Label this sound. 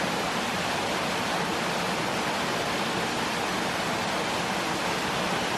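stream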